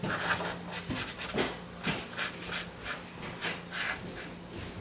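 Felt-tip marker scratching and squeaking across paper in a quick run of short, uneven strokes, fading out near the end.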